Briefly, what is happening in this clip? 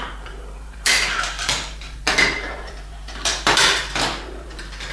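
Steel marbles running through a Gravitrax marble run: rolling along the plastic tracks and metal rails in a string of rattling runs, with several sharp clacks as they strike pieces of the course. A steady low hum lies underneath.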